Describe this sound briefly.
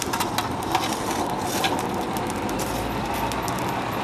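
Charcoal forge fire under forced air: a steady rushing roar with scattered crackles and pops from the burning coals.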